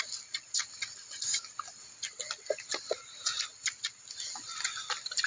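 Close eating sounds: lips smacking and teeth pulling roasted goose meat off the bones, heard as a run of irregular sharp clicks, several a second.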